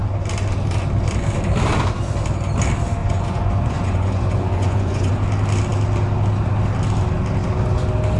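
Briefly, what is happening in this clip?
City bus heard from inside the cabin.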